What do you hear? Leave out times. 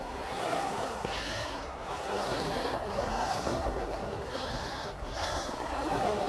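Estuary water washing against the sea wall, with wind on the microphone.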